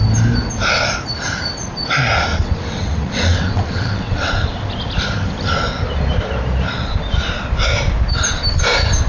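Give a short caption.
A man panting hard.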